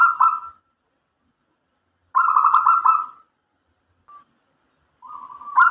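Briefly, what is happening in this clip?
Local Indonesian zebra dove (perkutut) cooing.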